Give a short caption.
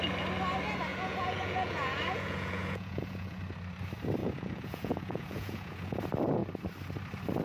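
Kubota DC-70 combine harvester's diesel engine running steadily under harvesting load.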